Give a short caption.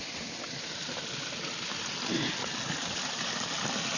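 Shallow jungle stream running over rocks, a steady rush of water.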